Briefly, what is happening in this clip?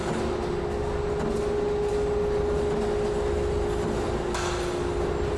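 Factory-floor ambience inside a spring manufacturing plant.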